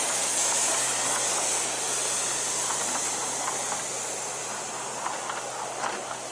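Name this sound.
steam locomotive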